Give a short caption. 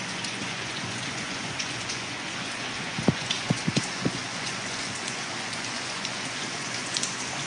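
Steady rain falling on a flat wet concrete rooftop, an even hiss with many single drops ticking and splashing close by.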